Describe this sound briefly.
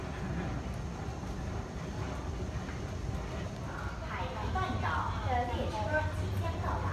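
Underground metro station ambience: a steady low rumble with people talking and moving around.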